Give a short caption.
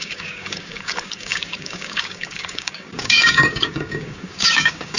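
Liquid pouring and trickling.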